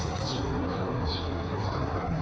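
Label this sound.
bird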